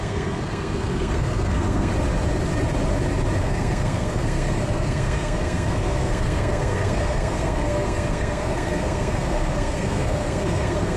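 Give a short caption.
A long freight train of loaded double-deck car-carrier wagons rolling past behind an electric locomotive: a steady rumble of wheels on rail with faint steady ringing tones.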